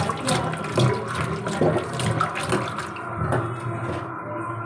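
Hand swishing and splashing cut bitter gourd pieces in a steel bowl of water while washing them, with sharp splashes and knocks against the bowl about every half second to a second. It grows quieter about three and a half seconds in.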